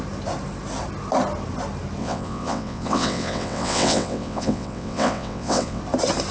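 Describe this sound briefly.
A spoon mixing wheat-flour dough in an enamel bowl: irregular knocks and clicks of the spoon against the bowl, with a couple of longer scrapes along its side.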